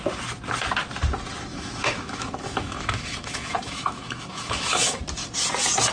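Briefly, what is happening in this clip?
A sheet of paper being folded by hand: soft rustling and crinkling, with sharp crackles as creases are pressed flat.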